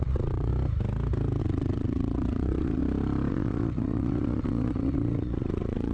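Single-cylinder trail motorcycle engine running at low, fairly steady revs as the bike picks its way up a rocky climb, with several sharp knocks and clatters as it bumps over rocks.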